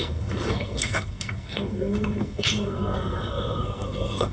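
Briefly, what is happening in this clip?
Close-miked chewing of bread with small wet mouth clicks.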